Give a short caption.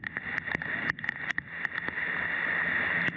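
Heavy rain pouring onto a lake surface, a steady dense hiss, with scattered sharp taps of drops striking close to the microphone.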